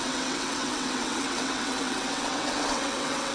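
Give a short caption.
Xiaomi Mi Robot Vacuum Mop Pro robot vacuum running, its suction fan and brushes making a steady whirring noise with a constant hum as it sweeps up cereal flakes.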